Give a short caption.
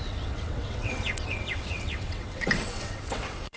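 A few short bird chirps over a steady low outdoor rumble.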